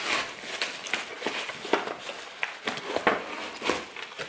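Paper tearing and crinkling as a gift box is pulled open and its tissue paper handled: a run of crackly rips and rustles.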